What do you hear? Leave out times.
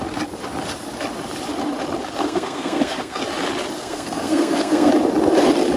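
Snowboard edge scraping and hissing across hard-packed groomed snow during a descent, swelling and easing in surges.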